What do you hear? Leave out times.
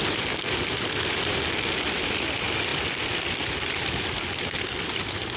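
Wings of a huge flock of pigeons taking off together from release crates.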